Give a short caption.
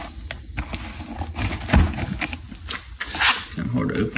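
A cardboard box being handled and opened: sharp knocks and clacks, with scraping, tearing and crinkling of cardboard and packing.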